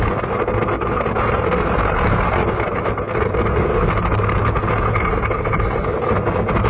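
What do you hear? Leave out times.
Mystic Timbers, a GCI wooden roller coaster, with its train running along the track at speed: a steady, loud rumble and clatter of the wheels on the wooden track.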